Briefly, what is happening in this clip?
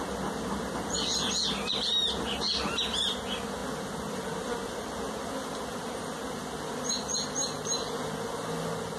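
Many honeybees buzzing in a steady hum as they fly around their broken-open nest.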